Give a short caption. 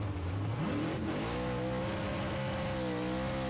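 Supercharged engine of a Chevy 3100 drag pickup heard from inside the cab. It runs steadily and is revved up and down briefly early on.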